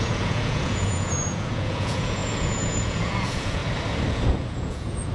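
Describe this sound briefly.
Fire trucks driving past one after another, their diesel engines running steadily.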